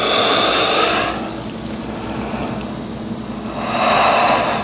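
A woman's breathing in a yoga forward fold: two long, audible breaths, one over the first second or so and another about four seconds in.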